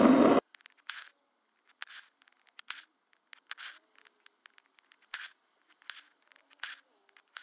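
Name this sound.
embroidery needle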